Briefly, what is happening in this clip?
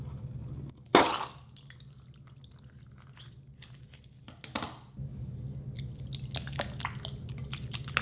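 Thick white slime stirred with a silicone spatula in a glass bowl: wet squelching and small clicks.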